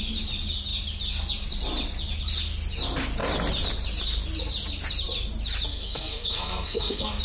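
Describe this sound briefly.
Chickens in a pen keep up a steady, rapid chatter of high, falling cheeps, with a low hum underneath.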